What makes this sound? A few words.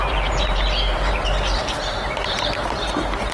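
birds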